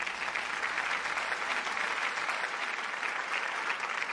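Small group applauding, steady clapping of a few people in a hall.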